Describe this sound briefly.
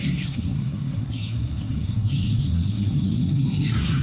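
Outdoor ambience: small birds chirping in many short, quick calls over a steady high insect buzz and a low rumble of wind.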